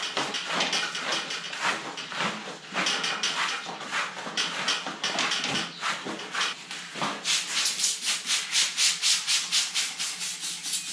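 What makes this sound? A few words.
scrubbing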